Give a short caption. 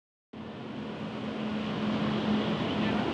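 Street traffic noise, an even wash of passing vehicles, fading in after a moment of silence and growing steadily louder.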